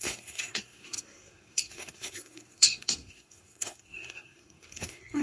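Chilli plant leaves rustling, with faint, irregular snaps and clicks as green chillies are picked off the stems by hand.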